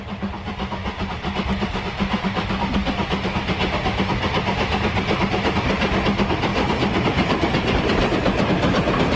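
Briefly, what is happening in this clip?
A steam locomotive hauling a passenger train approaches.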